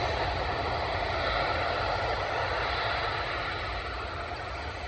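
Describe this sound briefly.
Jet engine noise from a Boeing 777-300ER's twin GE90 turbofans, a steady rush over a low rumble that slowly fades as the airliner moves away down the runway.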